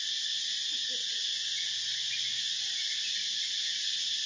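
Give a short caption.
Cicadas calling in chorus: a loud, steady, high-pitched drone that does not let up.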